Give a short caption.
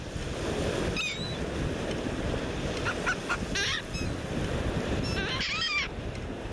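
Laughing gulls calling on and off, short arching calls that come singly and in clusters, over the steady wash of surf breaking on the shore.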